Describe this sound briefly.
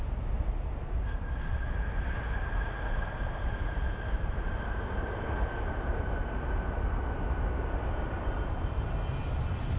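Jet airliner landing, its engines running with a steady low rumble.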